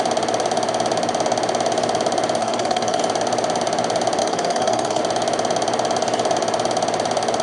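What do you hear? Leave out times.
Film projector running: the steady, even clatter of its mechanism pulling the film through.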